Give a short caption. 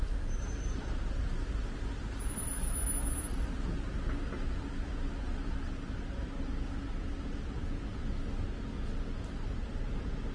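City street traffic: a steady low rumble of passing road vehicles.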